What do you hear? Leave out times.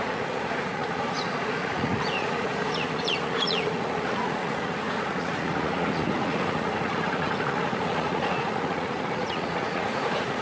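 Steady low drone of a distant fishing boat's engine carried across the river, over a constant hiss of wind and water.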